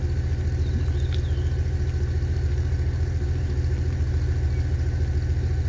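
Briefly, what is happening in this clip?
A motor running steadily at idle: a low, even rumble that does not change.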